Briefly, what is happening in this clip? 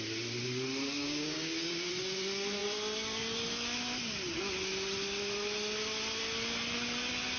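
Suzuki Katana motorcycle engine through a Super Combat aftermarket exhaust.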